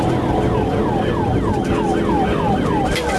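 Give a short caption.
Police car siren on rapid yelp.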